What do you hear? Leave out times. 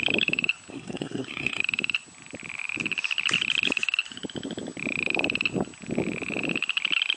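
A chorus of frogs calling.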